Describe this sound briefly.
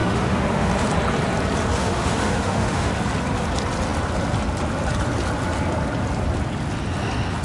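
Jet airliner on landing approach moving away.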